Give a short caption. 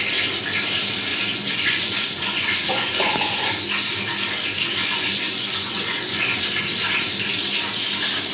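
A steady rushing hiss that holds an even level throughout.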